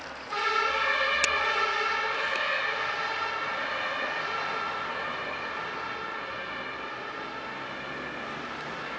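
German ambulance's two-tone siren (Martinshorn) switched on suddenly, alternating between two pitches. It grows steadily fainter over the following seconds.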